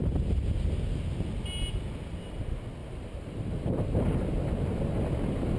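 Wind rushing over the action camera's microphone in paraglider flight: a steady low rumble and buffeting that swells around three and a half seconds in. A very short high beep sounds about one and a half seconds in.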